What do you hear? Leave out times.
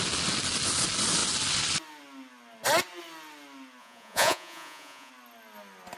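Suter MMX-500 V4 two-stroke racing motorcycle engine, first heard onboard at speed, pulling hard with its pitch climbing under heavy wind rush.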